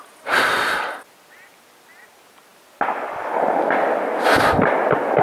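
A short breathy rush of noise about half a second in; then, after a brief dropout, a steady hiss with a string of sharp cracks at irregular spacing: distant shotgun shots from other hunters, several in quick succession.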